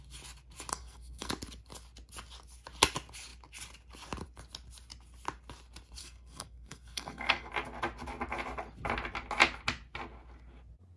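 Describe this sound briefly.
A deck of UNO playing cards being handled and shuffled in the hands: a string of short card snaps and slides.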